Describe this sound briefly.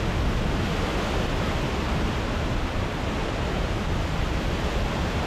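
Hurricane eye-wall wind.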